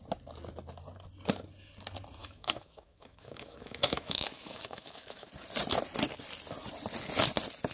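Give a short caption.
Plastic shrink-wrap being torn and crumpled off a trading-card box: irregular crinkling, tearing and small cracks.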